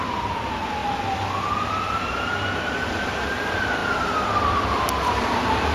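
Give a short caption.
Emergency vehicle siren in a slow wail.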